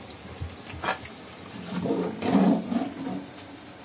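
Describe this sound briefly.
Metal utensil clinking, knocking and scraping against pots and a frying pan as food is stirred on a gas stove, over a faint sizzle of frying.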